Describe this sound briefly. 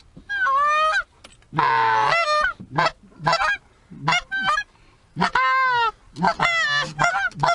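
Goose calls blown in quick, overlapping strings of short honks, calling to a flock of geese in flight.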